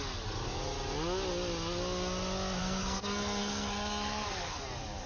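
Chainsaw running at high revs while cutting brush, its pitch sagging and climbing as it works. It falls away near the end as the throttle eases off.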